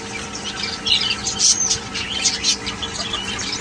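Aviary birds, budgerigars among them, chirping in quick overlapping calls over a steady low hum.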